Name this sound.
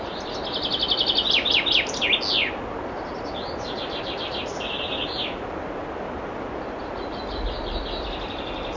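songbird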